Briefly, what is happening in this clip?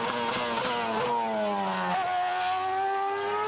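Ferrari F10 Formula One car's 2.4-litre V8 running at high revs.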